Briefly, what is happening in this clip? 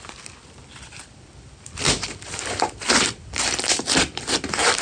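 Hands squishing, pressing and stretching a large mass of fluffy slime with foam beads mixed in, giving irregular crackling clicks in busy spells.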